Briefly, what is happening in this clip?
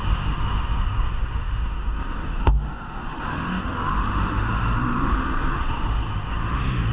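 Dirt bike engine under way, its pitch rising and falling again and again as the throttle is opened and shut, over a constant low rumble of wind on the bike-mounted microphone.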